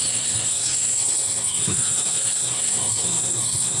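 Crickets chirring steadily, a continuous high-pitched trill.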